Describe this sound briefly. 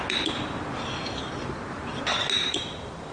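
Hand oil pump forcing gear oil through a tube into the front differential.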